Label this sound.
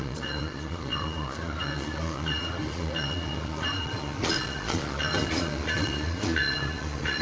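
train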